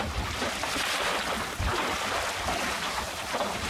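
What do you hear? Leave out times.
Water washing along the wooden hull of a small sailboat, a Swallow BayRaider 17, under way in a light breeze, swelling and easing unevenly, with wind rumbling on the microphone.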